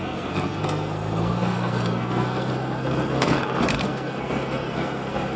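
Car engine and tyres on a snow-covered road, heard from inside the cabin. The engine's hum rises a little about one and a half seconds in, and a short cluster of knocks and rattles comes about three and a half seconds in.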